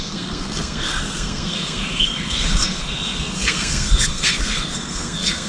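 Birds calling in short chirps, with a few sharp clicks in the middle and a low rumble of wind or water underneath.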